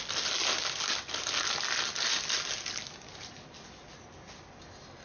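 Plastic packaging crinkling and rustling as a vacuum brush attachment is unwrapped; the crinkling stops about two and a half seconds in.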